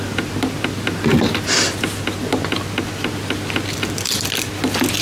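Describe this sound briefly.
Pliers and a circuit board being handled at a molten-solder desoldering bath: a run of small crackling clicks.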